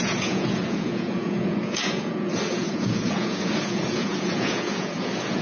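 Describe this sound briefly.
Light clatter of things being handled on a counter over a steady low hum.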